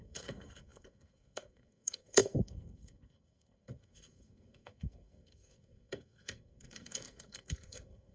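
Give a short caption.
Plastic packaging being handled: irregular crinkling and rustling of plastic sleeves, broken by clicks and light taps of the items against a wooden table.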